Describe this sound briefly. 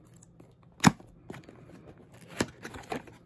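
A small cardboard product box and its paper and plastic packing being opened and handled, rustling and crinkling, with scattered sharp clicks and taps as parts are taken out.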